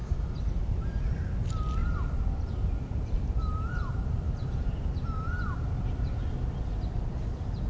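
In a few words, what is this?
animal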